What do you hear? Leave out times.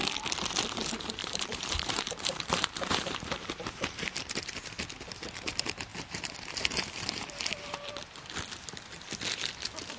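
Plastic marshmallow bag crinkling and rustling in a hand, mixed with footsteps crunching through dry leaves.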